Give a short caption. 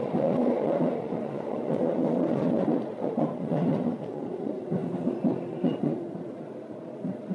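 JR 313-series electric train heard from inside the carriage as it slows for a station stop. The motor whine falls steadily in pitch under braking, with the wheels clattering over rail joints and points in several short spells.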